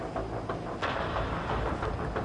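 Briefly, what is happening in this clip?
Airfield ambience at an aircraft's boarding stairs: a steady low rumble under quick, irregular clicks.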